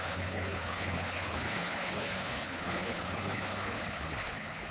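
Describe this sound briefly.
Suzuki Vitara's engine running under load as the 4x4 ploughs through flooded mud, with water churning around the wheels.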